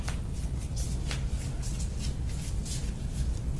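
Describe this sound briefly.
Soft, irregular rustling and brushing of hands moving over a patient's body and clothing during hands-on treatment, over a steady low hum.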